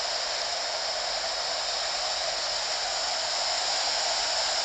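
Steady hissing rush of ocean surf on the beach.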